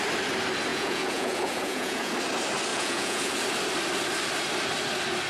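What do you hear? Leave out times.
Freight cars rolling past at close range: steady wheel and rail clatter with a held squeal from the wheels.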